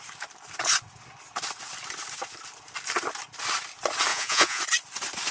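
Plastic and foam packing wrap rustling and crinkling in irregular bursts as it is pulled off a computer monitor in its styrofoam packaging, with a couple of sharp clicks near the start.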